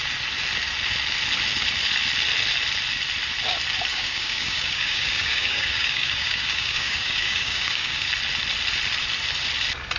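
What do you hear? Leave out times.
A char-cloth tin (a small metal Vaseline container with a hole in its lid) heating in the campfire, hissing steadily as wood gas vents and burns from the hole.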